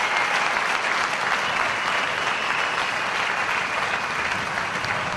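Audience applauding steadily, slowly fading.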